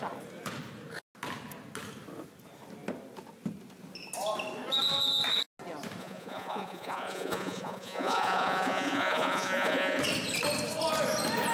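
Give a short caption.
Basketball game in a gym: the ball bouncing on the court floor, with players and spectators shouting, echoing in the hall.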